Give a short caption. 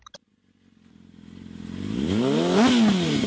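Motorcycle engine revved again and again.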